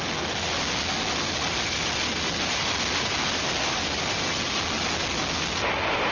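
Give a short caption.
F-35B Lightning II jet in a low hover for a vertical landing: the loud, steady rush of its F135 engine and shaft-driven lift fan blasting downward.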